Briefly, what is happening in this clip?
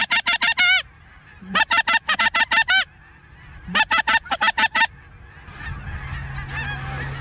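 Geese honking.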